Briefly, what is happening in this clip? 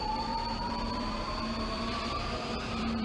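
Electric metro train pulling out of the station. Its traction motors whine in a pitch that rises steadily as it picks up speed, over a continuous rumble of wheels on rail, with a steady high whine alongside.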